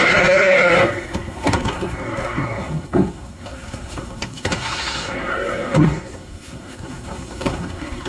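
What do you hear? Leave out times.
Sheep and lambs bleating on and off, about eight separate calls, some higher and short, others lower and drawn out.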